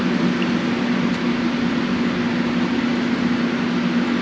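Steady low hum with an even hiss: constant background noise from something running in the room, with no distinct events.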